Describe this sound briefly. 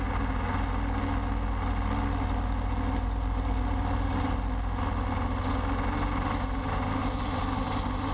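Ultralight aircraft's engine and propeller running steadily in level flight, with wind noise on the wing-strut-mounted microphone.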